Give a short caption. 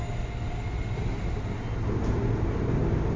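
Keio 8000 series commuter train heard from inside the car: Hitachi IGBT-VVVF inverter and traction-motor whine over a deep running rumble. The whine falls slowly in pitch as the train slows on the approach to a station, with a few wheel clicks over rail joints.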